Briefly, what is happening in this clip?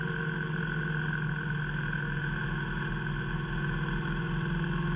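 Motorcycle engine running at a steady cruise, its pitch drifting gently up and down, heard from the saddle over a steady rush of road noise.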